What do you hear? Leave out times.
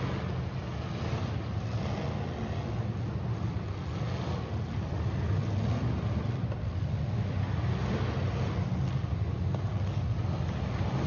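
Several full-size demolition derby cars' engines running together in a steady rumble.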